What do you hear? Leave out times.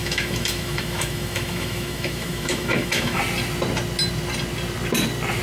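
Scattered small metallic clicks and taps as pliers pull steel pins from a massage chair's foot-rest mounting brackets and the brackets are handled.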